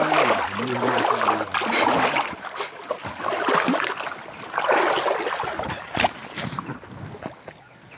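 Wading through knee-deep floodwater in a forest stream: water sloshing and splashing with each step while branches and leaves rustle against the body, quieter near the end, with one sharp snap or knock about six seconds in.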